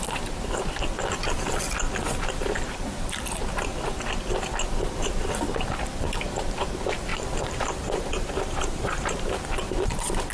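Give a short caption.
Close-miked mouth sounds of a person eating spicy stir-fried squid and pork belly with glass noodles: chewing and biting, with many short clicks.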